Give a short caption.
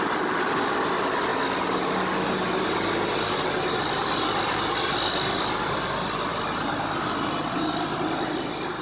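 Heavy rescue truck's engine running steadily.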